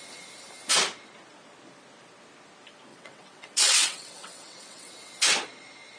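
Short hisses of compressed air as a PEX water line is pressurized for an air leak test to about 50 PSI: one about a second in, a doubled hiss near four seconds, and another at five and a half seconds, each cutting in suddenly and fading fast.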